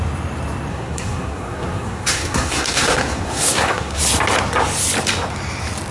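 A low steady hum, then, about one and a half seconds in, a run of short knocks and scrapes lasting about three seconds.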